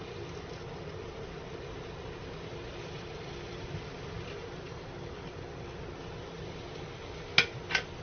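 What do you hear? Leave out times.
Scattered light clicks and taps from a plastic batter dispenser and waffle maker being handled while batter is poured onto the plates, over a steady low hum.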